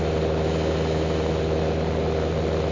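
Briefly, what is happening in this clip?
Single-engine propeller light aircraft's piston engine and propeller running steadily in flight, heard inside the cockpit.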